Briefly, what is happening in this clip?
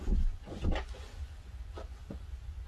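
Grace Company Qnique 15 Pro long-arm quilting machine stitching as it bastes the quilt top onto the frame.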